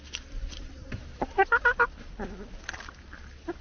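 Hens clucking while they feed, with a quick run of about five short clucks about one and a half seconds in and a lower call just after.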